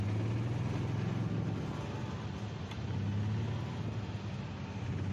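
A small open-sided vehicle's engine running steadily as it drives along, a low hum that swells and eases a little, with wind and road noise over it.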